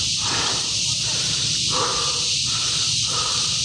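A steady high-pitched insect drone fills the forest. Close to the microphone, a person breathes hard and rhythmically, about one breath every three-quarters of a second, worn out from climbing the steps.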